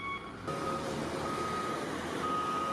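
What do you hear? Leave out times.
Diesel engines of heavy snow-clearing loaders and trucks running.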